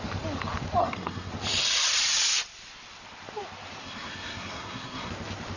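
Model rocket motor igniting at liftoff about one and a half seconds in, giving about one second of loud hiss that cuts off suddenly as the motor burns out.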